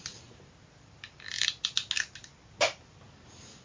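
A few faint, sharp clicks and taps from handling a hot glue gun, most of them bunched between about one and two and a half seconds in.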